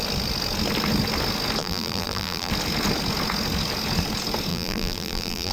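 Electric mountain bike being ridden on a dirt trail: a steady low rumble with scattered light clicks and rattles from the bike and the ground.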